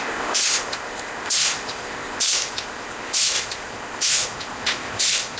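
Evanix Giant PCP air rifle firing in semi-auto mode: a steady string of sharp pneumatic shots, about one a second, seven in all, each with a short hissing crack.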